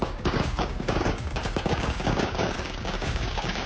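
A string of firecrackers on the ground going off in a rapid, uneven run of sharp bangs, like a burst of machine-gun fire.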